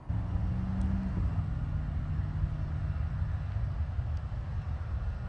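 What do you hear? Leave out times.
Bombardier CRJ regional jet's rear-mounted turbofan engines running with a steady low rumble and a faint steady whine as it rolls away down the runway.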